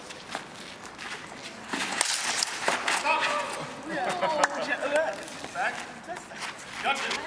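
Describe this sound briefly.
Sword-fencing bout on cobblestones: scuffing footwork with sharp knocks of blades meeting.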